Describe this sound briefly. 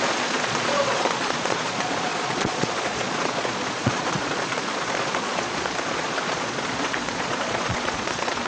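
Steady rain falling on garden foliage and paving, an even hiss with a few sharp taps scattered through it.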